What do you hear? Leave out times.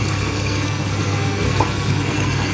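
Water splashing steadily into the drum of a Siemens front-loading washing machine as it fills, over a low hum.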